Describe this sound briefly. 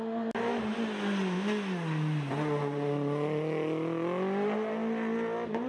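Rally car engines pulling hard up a winding stage, the engine note climbing through each gear and dropping back at every shift, over and over.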